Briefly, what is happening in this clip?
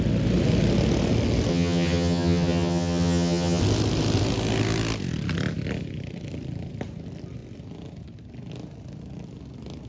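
Mini bike engines running hard in a dirt drag race.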